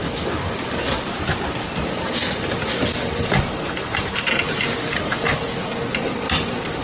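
Small clicks and taps of plastic car console trim and a USB charger socket being handled and test-fitted by hand, with the sharpest click near the end.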